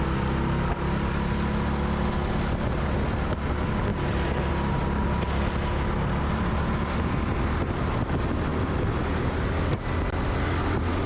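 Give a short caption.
Rental go-kart running on track, heard from an onboard camera: a steady engine drone over constant rushing noise, its pitch drifting slowly up and down.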